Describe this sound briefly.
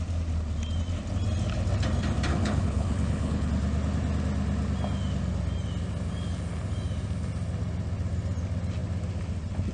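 A 6.0L V8 gas engine in a dump truck running steadily at idle.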